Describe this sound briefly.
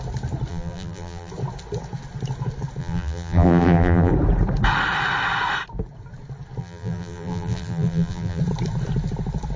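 Scuba diver breathing through a regulator underwater.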